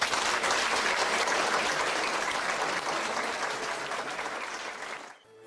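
Audience and performers applauding, a dense steady clapping that cuts off suddenly near the end.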